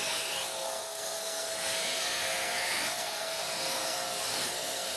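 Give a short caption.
Wet tile saw running, its diamond blade cutting through a paper-backed glass tile as the sliding tray is pushed through.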